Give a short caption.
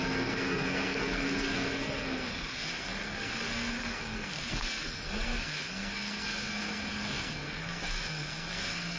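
Jet ski engine running, its pitch rising and falling as the throttle is opened and eased, over rushing water and wind on the microphone.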